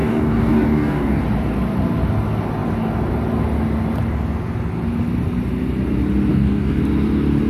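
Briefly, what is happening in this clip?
Road traffic passing on a busy multi-lane road, a steady hum of tyres and engines.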